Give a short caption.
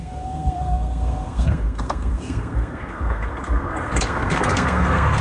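Mercedes-Benz W211 engine switched off at the key.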